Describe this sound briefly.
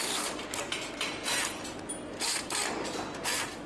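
Hand-held pneumatic screwdriver driving bolts into the bottom end of an engine block: about a dozen short, irregular bursts of hiss and clicking.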